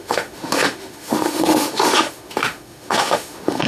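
Kitchen things being handled: a string of short, irregular rustles and knocks, with a longer scraping stretch about one and a half seconds in.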